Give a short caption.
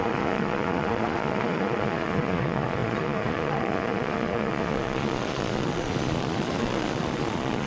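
A landing craft's engine running steadily under a rushing wash of wind and water.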